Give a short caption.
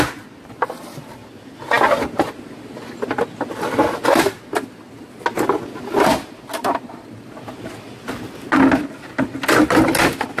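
Machete chopping at green bamboo poles.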